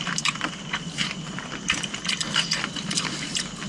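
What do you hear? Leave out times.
A person chewing mouthfuls of glass noodles, with scattered small clicks of a fork against the bowl over a faint steady hiss.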